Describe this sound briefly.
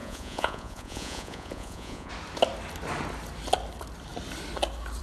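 Sun bear licking and eating fruit and bread from a cardboard box through cage bars with its long tongue.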